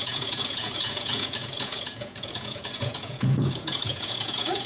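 A utensil beating batter by hand in a glass bowl: rapid, steady clicking and tapping against the glass as eggs, sugar, sour cream and melted butter are mixed. A dull thump about three and a half seconds in.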